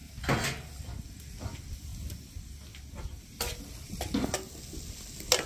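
Food sizzling in a hot pan, with a cooking spoon stirring and knocking against the pan about five times, the two loudest knocks close together near the end.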